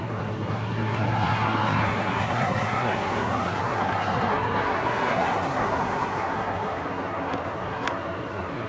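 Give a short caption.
Road traffic passing close by in swells, over the drone of a Lockheed C-130 Hercules's four turboprop engines at take-off power as it rolls down the runway and lifts off.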